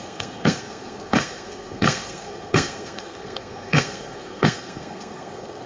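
A heavy blade chopping into a thin green sapling trunk: seven sharp strikes about two-thirds of a second apart, with a short pause before the last two.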